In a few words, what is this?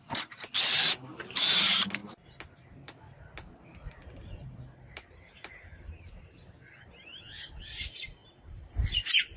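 drill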